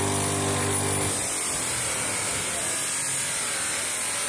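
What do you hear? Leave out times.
Bench grinder motor spinning a white buffing wheel while a plastic headlight lens is pressed against it to polish the oxidised haze off.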